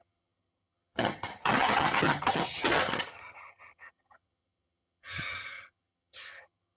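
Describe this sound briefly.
A person gasping and blowing out hard breaths close to the microphone, in several separate bursts.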